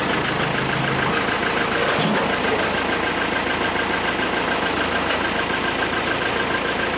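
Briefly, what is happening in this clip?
Farm tractor's engine running steadily at low speed while the tractor is inched back to a trailer hitch.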